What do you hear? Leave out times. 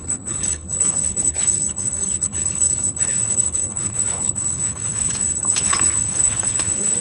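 Insects chirring steadily in a high, continuous tone.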